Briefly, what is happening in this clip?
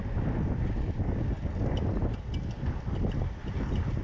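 Wind rushing over the action camera's microphone mixed with the tyre roll of a mountain bike on asphalt, a steady low rumble with a few light ticks.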